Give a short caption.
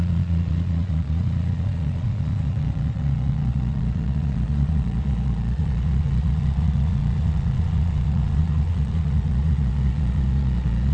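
2019 Yamaha XSR900's 847 cc inline three-cylinder engine idling steadily.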